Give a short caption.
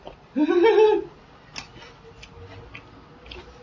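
Close-miked chewing of a rice-paper spring roll, with scattered soft mouth clicks and smacks.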